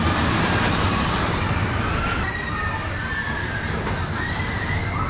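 Steel roller coaster train running along its track with a steady low rumble, and several high squeals that rise and fall in pitch.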